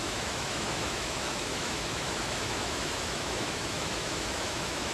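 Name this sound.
waterfall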